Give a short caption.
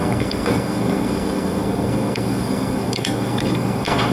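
Small screwdriver unscrewing the tiny screws of a laptop screen panel, giving a scattering of sharp metal clicks and ticks.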